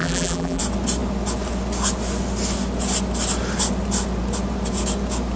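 Black felt-tip marker writing words on paper: a quick, irregular run of short, faint strokes.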